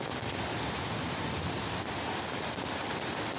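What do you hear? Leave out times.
Steady rain falling on wet paved ground.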